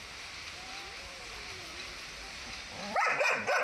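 German Shepherd puppy giving three quick, high, yelping barks in a row about three seconds in.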